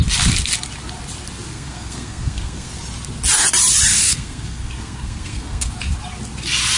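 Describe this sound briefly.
Backing liner being peeled off the double-sided adhesive tape of a stick-on car window rain-guard visor.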